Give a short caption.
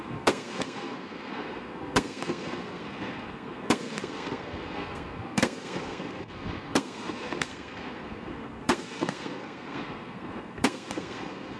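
Consumer barrage cakes firing.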